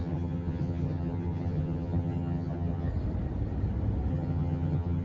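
Steady low rumble of engine and road noise inside a truck cab while driving.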